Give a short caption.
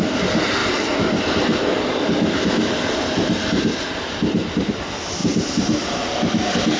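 Keikyu New 1000 series train rolling slowly past, its wheels knocking irregularly over the rail joints.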